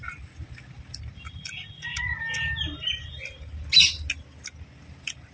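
Birds chirping and calling, with a run of call notes around one and a half to two and a half seconds in and a short, louder harsh squawk about three and a half seconds in.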